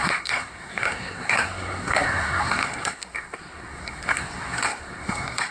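Sharp cracks of a baseball bat hitting tossed balls during batting practice, several at uneven spacing. A bird chirps briefly about two seconds in.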